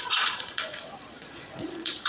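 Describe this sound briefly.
Steel spoon scraping tempering out of a small frying pan and spreading it over soft barfi, with a few sharp clinks of spoon on pan.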